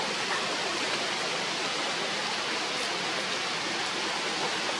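Steady, even hiss of outdoor background noise, with no distinct event standing out.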